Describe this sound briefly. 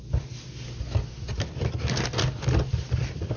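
A cardboard Froot Loops cereal box being opened and its plastic liner bag crinkled and rustled, with small knocks from handling the box.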